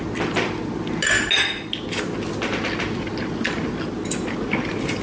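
A metal fork clinking against a ceramic bowl: two sharp clinks in quick succession about a second in, followed by a few lighter taps.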